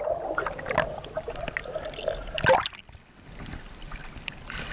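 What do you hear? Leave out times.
Water splashing and gurgling around a chest-worn camera as its wearer swims.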